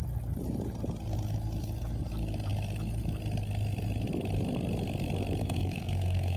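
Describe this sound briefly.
Classic Aston Martin's engine running as the car creeps slowly across grass, a steady low rumble that swells slightly now and then.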